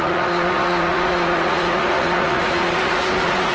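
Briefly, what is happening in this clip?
Onboard sound of an RC model Partenavia in flight: its motor and propeller drone holds a steady pitch under heavy wind rush across the on-board microphone.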